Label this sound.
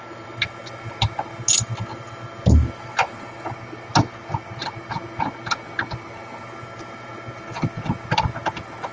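ratchet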